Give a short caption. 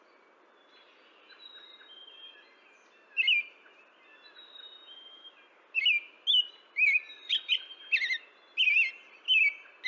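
Small birds chirping.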